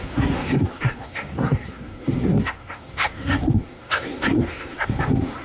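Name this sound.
footsteps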